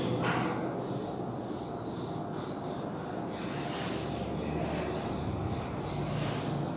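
Small paintbrush rubbing paint onto the inner edge of a wooden mirror frame beside the glass, in faint, repeated strokes.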